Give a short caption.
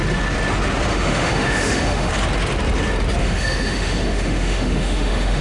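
Freight train of covered hopper cars rolling past close by: steel wheels rumbling on the rail, with short high wheel squeals now and then.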